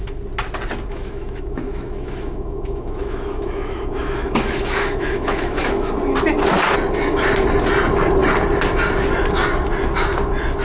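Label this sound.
knocks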